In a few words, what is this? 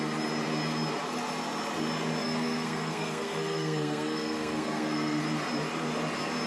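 vacuum cleaner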